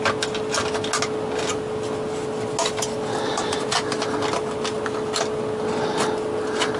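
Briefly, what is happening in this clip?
Scattered light clicks and taps as the circuit board of a Protel UPMS 1200 payphone modem is handled and seated back into its plastic case, over a faint steady hum.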